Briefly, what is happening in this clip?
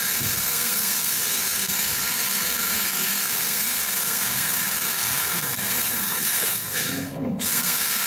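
Laser tube cutting machine's cutting head cutting a round metal tube turned in a rotary chuck.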